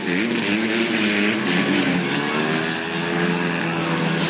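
Several small dirt bike engines revving as they race, overlapping with their pitch rising and falling as riders throttle through a turn.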